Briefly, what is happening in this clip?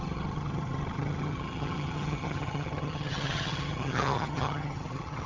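Royal Enfield Classic 350's single-cylinder engine running steadily under way, with an even pulsing note.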